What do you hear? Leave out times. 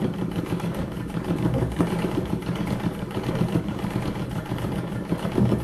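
Treadle sewing machine running at a steady pace, its needle stitching rapidly through fabric stretched in an embroidery hoop. It starts abruptly and keeps up a dense, even mechanical clatter.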